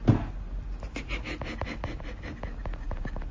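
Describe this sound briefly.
Husky puppy squeaking and panting while it squeezes through the bars of a wire dog crate.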